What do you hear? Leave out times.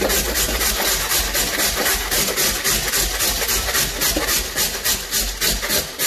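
Carrot grated on a stainless-steel box grater.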